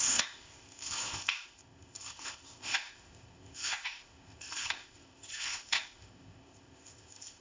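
Kitchen knife slicing through a cabbage wedge onto a cutting board: a run of crisp, separate cuts, roughly one a second, that stop about five and a half seconds in.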